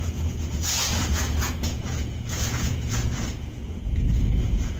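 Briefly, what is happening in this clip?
Sponge brush dabbing and dragging wood stain over plastic sheeting stretched on a skeleton: a faint run of short brushing strokes.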